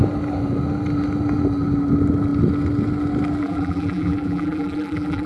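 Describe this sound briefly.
Rear geared hub motor of a 2019 RadRunner electric bike whining steadily under power, rising slightly in pitch as the bike speeds up.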